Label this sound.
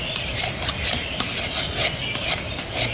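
knife whittling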